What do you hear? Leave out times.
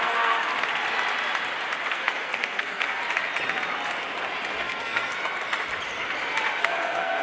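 Busy sports-hall din at a badminton tournament: many voices and clapping from teams and spectators, with frequent sharp clicks of rackets striking shuttlecocks, echoing in the large hall.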